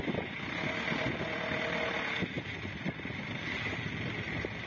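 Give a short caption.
Diesel engine of a light dump truck heavily loaded with sand, running under load as the truck moves slowly over dirt, with wind noise on the microphone.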